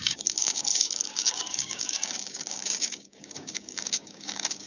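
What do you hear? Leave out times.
Clear plastic wrapping crinkling and tearing as it is pulled off new water filter cartridges, in several bursts of rustling.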